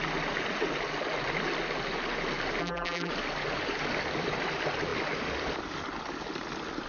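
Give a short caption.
Shallow mountain stream running over rocks.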